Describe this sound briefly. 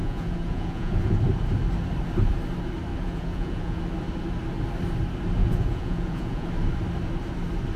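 Toronto streetcar heard from inside the car while it travels: a steady low rumble of wheels on rail and the drive, with a faint hum.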